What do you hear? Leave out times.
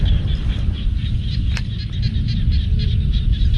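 Open-air ambience: an uneven low rumble under rapid, rhythmic high chirping.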